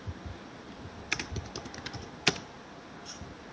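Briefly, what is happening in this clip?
Computer keyboard keys clicking in slow, irregular keystrokes as a command is typed.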